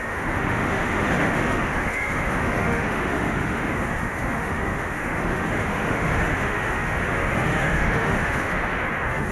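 Heavy wind noise on the onboard camera microphone of an FPV model plane in flight in gusty wind: a dense, rumbling rush of air that buffets unevenly.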